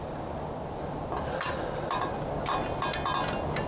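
A few sharp metallic clicks and clinks from the Sky-Watcher EQ6-R Pro mount and its tripod as the threaded primary shaft is fitted up into the bottom of the mount head. The loudest comes about one and a half seconds in, with a quick cluster near the end.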